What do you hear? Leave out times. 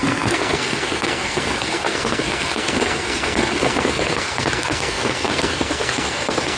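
Green chillies being sliced against a bonti's fixed blade: irregular crisp little cutting clicks, a few sharper ones among many faint ones, over a low hiss.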